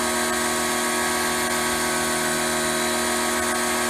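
Titan electric pressure washer running steadily, its motor and pump holding one unchanging hum.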